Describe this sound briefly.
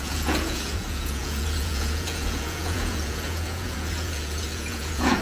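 Hyundai crawler excavator's diesel engine running steadily under load as it pulls down a concrete building, with crashes and clattering of concrete rubble breaking and falling at intervals.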